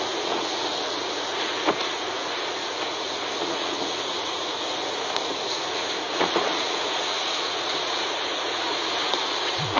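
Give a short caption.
Typhoon wind and driving rain: a steady, dense hiss.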